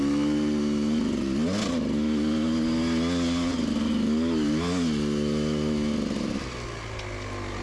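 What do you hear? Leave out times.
Dirt bike engine running under way on a rough trail.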